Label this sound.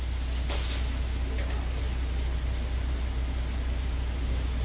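horn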